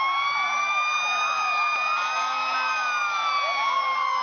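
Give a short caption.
Several fire engine sirens wailing at once, their overlapping tones slowly rising and falling.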